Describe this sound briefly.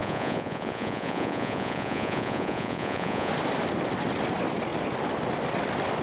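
Lockheed Martin C-130J Hercules turboprop engines running steadily as the aircraft taxis, with wind buffeting the microphone.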